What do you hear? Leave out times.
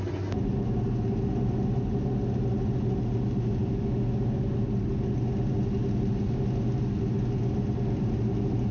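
Small-block V8 of a 358 dirt modified race car running steadily at a low, even speed, close to idle, with no revving.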